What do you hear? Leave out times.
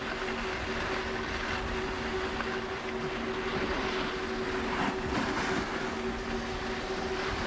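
Skis sliding and scraping over snow with wind noise on the microphone, the rush swelling several times, over a steady low hum.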